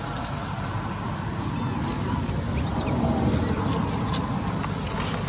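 Steady low outdoor rumble with faint voices mixed in.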